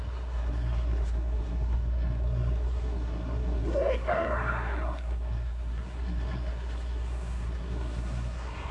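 Wind buffeting the microphone and water rushing past the hull of a small fishing boat under way, a steady low rumble. A short sliding cry, rising then falling, comes about three and a half seconds in.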